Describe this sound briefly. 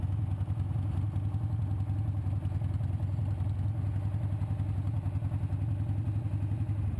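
Motorcycle engine running at a low, steady pace, a deep even drone heard from on the bike as it rolls slowly along.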